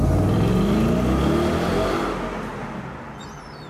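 Ford Mustang GT's 5.0-litre V8 revving as the car pulls away past the listener, its pitch rising as it accelerates, then fading as it drives off down the street.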